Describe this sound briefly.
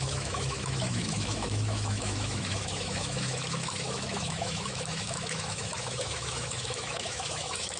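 A mass of koi thrashing at the water's surface, with dense, steady splashing that stops suddenly.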